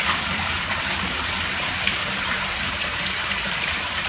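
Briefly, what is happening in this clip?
Steady trickling of running water in a swimming pool, an even splashing hiss with no breaks.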